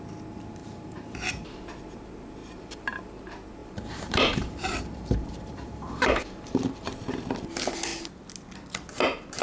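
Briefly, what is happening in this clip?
Chef's knife chopping onion and carrot on a bamboo cutting board: runs of quick, sharp knocks of the blade on the wood, separated by pauses.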